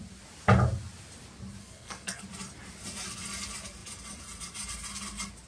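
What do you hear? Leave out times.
Clunks and knocks of a large enamel tray and a knife against its rim.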